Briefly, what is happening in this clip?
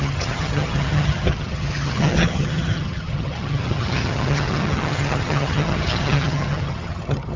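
Wind buffeting the microphone in a heavy, fluttering rumble, over water washing and splashing against a kayak hull as it is paddled out through choppy shallows.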